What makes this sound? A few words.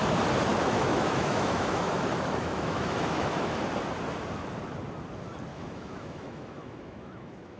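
rushing noise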